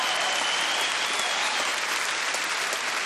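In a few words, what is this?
applause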